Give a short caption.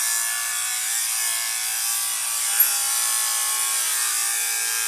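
Corded electric dog clipper with an attachment comb guard, buzzing steadily as it cuts through a Shih Tzu's coat, with a few brief clicks.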